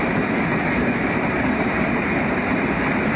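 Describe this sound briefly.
A long train of coal hopper wagons rolling past close by: a steady, loud rumble of wheels on the rails that keeps on without a break.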